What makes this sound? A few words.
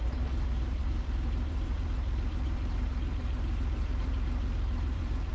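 car engine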